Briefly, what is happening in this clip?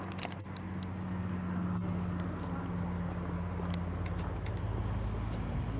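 A motor vehicle's engine running steadily.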